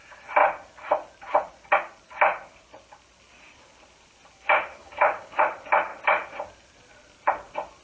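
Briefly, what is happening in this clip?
Knife chopping peeled apple into small pieces on a wooden cutting board.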